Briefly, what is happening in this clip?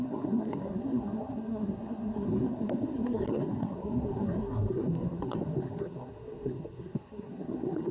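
Muffled water rumble and gurgling picked up by an underwater camera in its housing, with scattered light knocks.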